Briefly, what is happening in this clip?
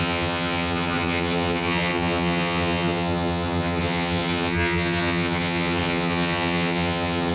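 Heavy surf breaking and surging against a concrete seawall and rocks in rough, high-tide seas, a continuous rushing that swells and eases with each wave.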